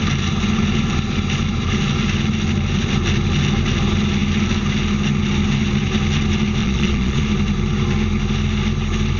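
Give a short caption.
Motorcycle engine running steadily at highway cruising speed, heard from on board the bike, with a constant rush of wind and road noise over it.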